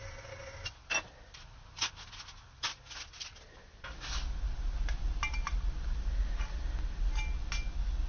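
A few sharp metallic clicks and taps from a steel slick blade being handled. About halfway in, a low hum comes in underneath, with a few more light clicks.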